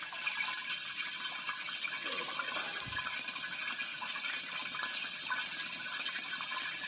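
Homemade overhead stirrer running: a hand blender's permanent-magnet DC motor, fed a low DC voltage, spins a stirrer shaft in a flask of liquid. It makes a steady, churning hiss with no clear pitch.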